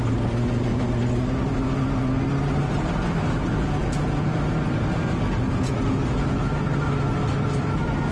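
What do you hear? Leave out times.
Rally car engine at speed heard from inside the cockpit.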